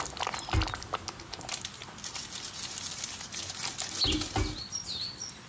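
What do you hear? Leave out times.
Small birds chirping off and on, short high calls scattered throughout.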